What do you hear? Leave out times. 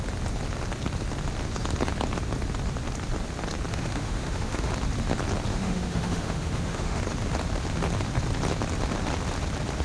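Heavy rain drumming steadily on an umbrella, dense with individual drop hits.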